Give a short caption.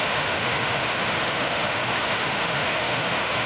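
Steady rush of a tall waterfall pouring over rock ledges into its plunge pool.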